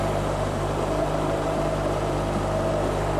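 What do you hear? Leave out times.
Small tiller outboard motor pushing a jon boat along at speed, running steadily.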